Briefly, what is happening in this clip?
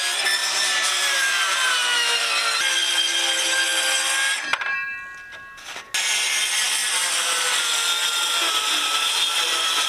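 Circular saw cutting through wood framing, its motor whine dropping in pitch as the blade takes the load.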